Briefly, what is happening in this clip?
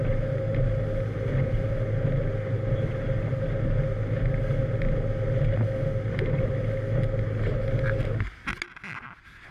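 A boat's motor running steadily at speed with a constant hum and the rush of wake spray along the hull.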